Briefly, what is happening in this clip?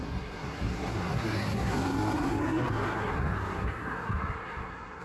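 A car driving past on the street.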